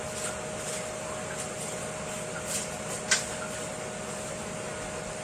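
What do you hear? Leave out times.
Steady fan hum with a constant tone throughout.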